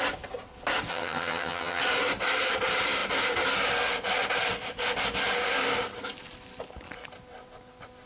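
A hand rubbing hard along heat-activated edge banding on a plywood edge, pressing it down while the glue is still warm. The rubbing runs steadily from about half a second in until about five and a half seconds in, then only faint scuffs.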